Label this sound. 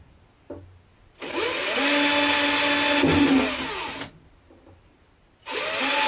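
cordless drill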